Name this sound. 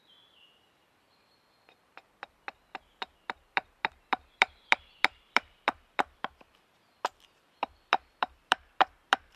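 hatchet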